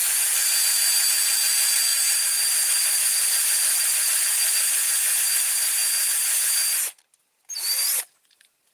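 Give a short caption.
Electric drill with a small bit drilling out the rivets in the metal base of a diecast toy car.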